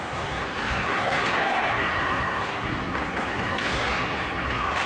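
Ice hockey game in an arena: spectators' voices and calls over the steady hum of the rink, with a sharp knock of stick or puck about four seconds in and a louder clatter near the end as players scramble at the net.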